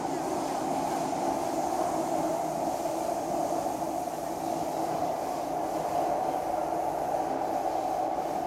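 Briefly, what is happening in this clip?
Metro train running, heard from inside the carriage.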